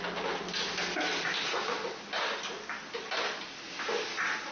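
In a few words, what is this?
robot floor cleaner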